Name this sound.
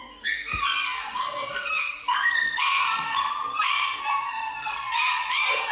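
dog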